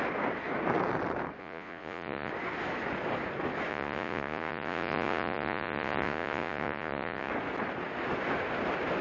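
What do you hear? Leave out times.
Steady wind rush over the microphone of a camera riding on a mountain bike at speed, mixed with the rumble of tyres on a gravel road.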